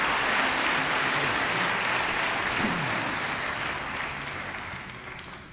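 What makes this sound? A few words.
audience applause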